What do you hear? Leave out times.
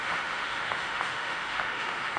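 Audience at dinner tables giving a round of applause: steady clapping from many hands.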